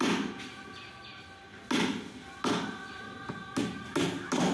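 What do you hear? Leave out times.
Hammer driving small nails into the edge of a laminated-board drawer box. First comes a quick run of about five sharp strikes.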